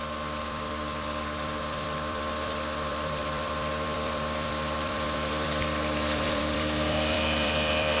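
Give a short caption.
Small vintage outboard motor on an inflatable dinghy, running at a steady speed and growing much louder as the boat comes close.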